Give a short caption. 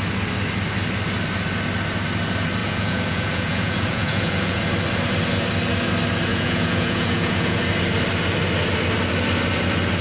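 LORAM rail grinder train passing with its diesel power running in a steady low drone.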